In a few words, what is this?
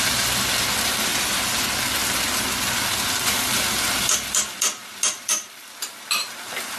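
frying pan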